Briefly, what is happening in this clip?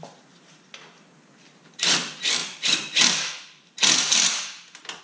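A few metal clanks of tools and parts.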